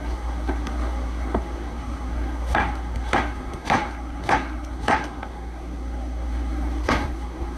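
Chef's knife chopping zucchini on a wooden cutting board: a few light taps, then five sharp knocks of the blade on the board about half a second apart, a pause, and three more near the end.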